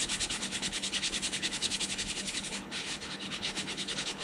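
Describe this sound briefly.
180-grit sandpaper rubbed by hand over dried modelling putty on a plastic model hull.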